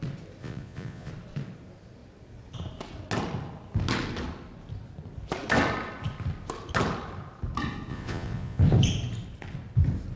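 Squash rally: sharp hits of the ball off rackets and the court walls, coming at irregular intervals of a fraction of a second to a second, with the players' footsteps on the court floor.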